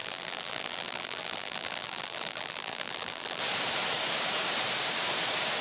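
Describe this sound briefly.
Waterfall pouring steadily into a rock pool: a constant, even rush of falling water.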